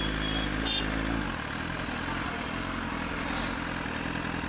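BMW S1000RR's inline-four engine running steadily at idle, with a short high tone about half a second in. The engine sound stops near the end.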